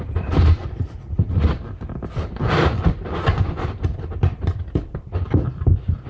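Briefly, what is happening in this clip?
Wooden centering ring of a model rocket motor mount scraping and knocking against the inside of the body tube as it is twisted and pushed into place: an irregular run of rubbing sounds and clicks.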